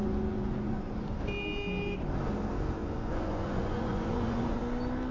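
Motorcycle engine running on the move, its note rising a little near the end and falling off at the close. About one and a half seconds in, a vehicle horn honks once, briefly.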